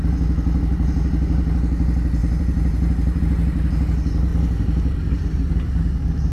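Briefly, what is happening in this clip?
Harley-Davidson Road Glide Special's V-twin engine with a 2-into-1 aftermarket exhaust running steadily at low speed.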